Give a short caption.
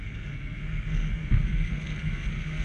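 A car driving steadily along a road, heard from a camera mounted at the front of the car: a continuous low rumble of road and wind noise with a faint steady whine above it and a few brief louder bumps.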